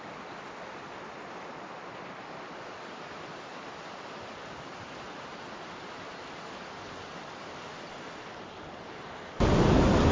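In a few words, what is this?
river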